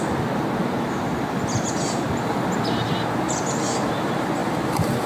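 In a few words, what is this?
bird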